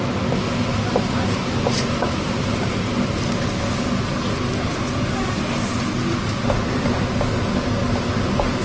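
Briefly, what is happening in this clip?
A kitchen knife cutting through Korean blood sausage (sundae) on a wooden cutting board, with a few scattered sharp taps of the blade on the board, over a steady low rumble.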